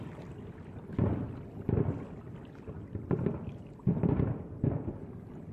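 Distant aerial firework shells bursting one after another, about seven sudden low booms in six seconds. Each boom is followed by a rolling rumble that fades.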